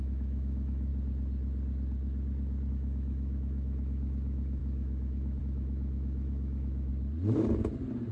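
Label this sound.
car engine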